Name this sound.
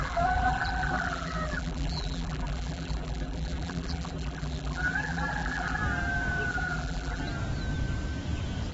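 rooster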